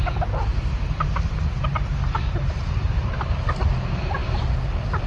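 Serama bantam chickens clucking softly now and then, short scattered calls over a low steady rumble.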